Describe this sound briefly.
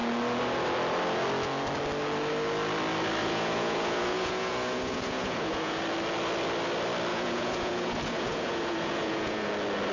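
Triumph Tiger 1200's three-cylinder engine running hard on the move, its pitch rising under throttle and falling again through gear changes and corners, with a steady rush of wind noise.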